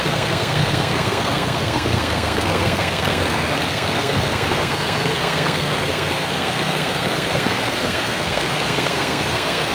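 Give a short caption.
Heavy monsoon rain pouring steadily, with floodwater running across the street.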